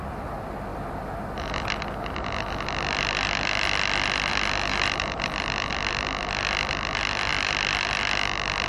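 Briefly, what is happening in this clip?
Lorry cab interior on the move: steady engine and road noise.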